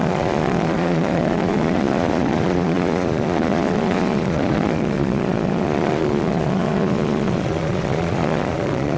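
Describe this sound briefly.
Dirt bike engine running under load while riding a trail, its pitch rising and falling with the throttle. The sound is loud and continuous.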